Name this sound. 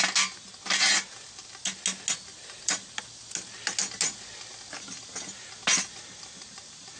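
metal clanking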